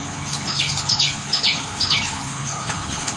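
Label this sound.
bird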